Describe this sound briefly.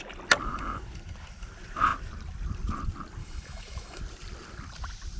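Steady low wind rumble on the microphone over gentle water lapping along the shoreline.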